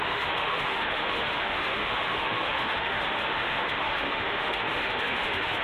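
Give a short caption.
OT-64 SKOT eight-wheeled armoured personnel carrier on the move over a rough dirt track, heard from on board: its Tatra V8 diesel and running gear make a steady, terribly loud din.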